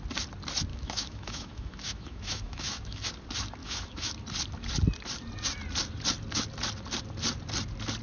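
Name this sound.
scrubbing brush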